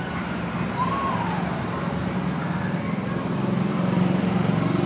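A small engine running steadily, a low even hum that grows slightly louder toward the end.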